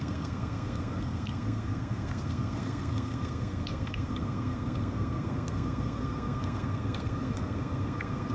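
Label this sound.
deep frying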